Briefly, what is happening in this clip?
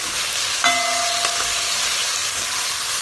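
Chopped onion, sweet peppers and herbs sizzling steadily in hot oil in a cast aluminium pot. A spoon stirring them scrapes and knocks against the pot now and then.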